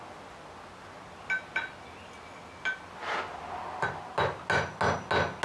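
Brass ferrule being seated onto a wooden screwdriver handle against a steel anvil. A few light metallic clinks come first, then a quick run of sharp knocks with a metallic ring, about three a second, getting louder toward the end.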